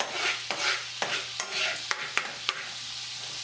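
Wine and clam-juice sauce sizzling steadily in a sauté pan as it reduces, with several sharp clicks and scrapes of a metal spoon and fork as mushrooms and shallots are lifted out of the pan.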